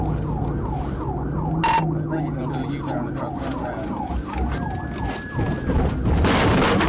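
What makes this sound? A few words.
police siren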